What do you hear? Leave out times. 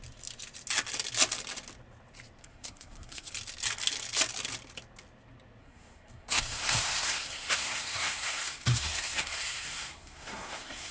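Optic Hobby football card packs being torn open and the cards handled: repeated short crinkling and tearing of the foil wrappers.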